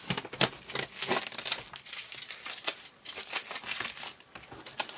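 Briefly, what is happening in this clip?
Box cutter slicing and ripping packing tape on a cardboard shipping box, a long run of irregular scratchy rips and crinkles.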